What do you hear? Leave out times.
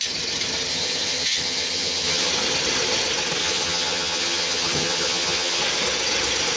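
Boss 302 V8 in a 1976 Ford F100 pickup running while the truck drives, heard from inside the cab.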